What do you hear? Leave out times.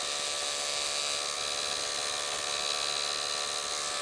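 Scroll saw running, its thin blade reciprocating through the table.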